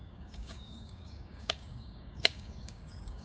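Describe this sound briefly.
About seven sharp clicks and taps at irregular intervals, over faint chirping of small birds.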